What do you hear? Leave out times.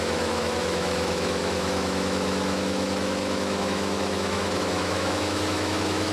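Chevrolet V8 truck engine on a test stand running steadily, driving a propeller through a geared reduction drive.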